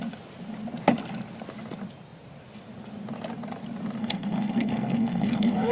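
The hard plastic wheels of a toddler's ride-on toy car roll over asphalt, a steady low rumble that grows louder toward the end, with a single sharp click about half a second in. Near the end a child's voice lets out one drawn-out, rising-and-falling call.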